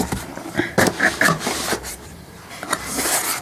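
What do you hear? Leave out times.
Handling noise from a small cardboard box and the plastic-bagged accessories inside it.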